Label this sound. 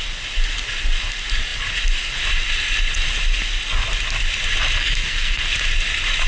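skis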